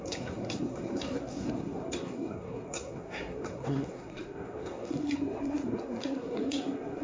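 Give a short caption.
Close-up mouth sounds of a person chewing chicken hearts and rice eaten by hand: many small wet clicks and lip smacks.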